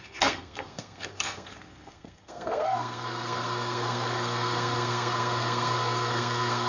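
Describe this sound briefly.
A few sharp clicks and knocks of metal parts at the vise.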